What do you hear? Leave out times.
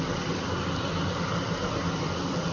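Chicken and green beans sizzling in a pot on a gas stove, with a few sharp knocks of utensils against the pot.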